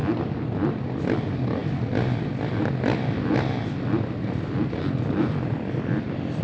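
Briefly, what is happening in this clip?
Several motocross bikes racing, their engines revving hard together.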